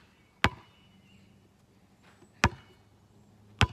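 Basketball dribbled on an asphalt driveway: four sharp bounces, two close together at the start, then two more spaced about a second apart.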